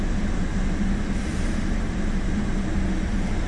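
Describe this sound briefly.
Scania OmniCity double-decker bus's diesel engine running steadily, heard from the upper deck as a constant low hum.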